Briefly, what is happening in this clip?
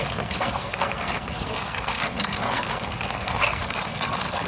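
Live blue crabs moving in a plastic crab basket: irregular small clicks and scrapes of shells and legs against each other and the basket.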